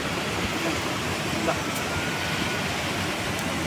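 A steady rushing hiss of outdoor noise, even and unbroken, with faint murmurs beneath it.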